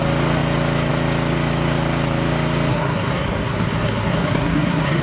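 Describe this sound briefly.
The small gasoline engine of a log splitter runs steadily at working speed.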